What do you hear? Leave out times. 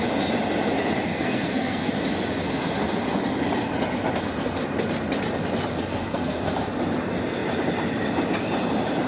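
Double-stack container cars of a CSX intermodal freight train rolling past close by: a steady rumble of steel wheels on the rails that does not let up.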